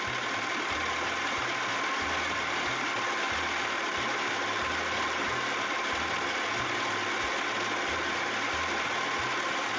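1979 Evinrude 55 hp two-stroke outboard idling steadily in a water-filled test barrel.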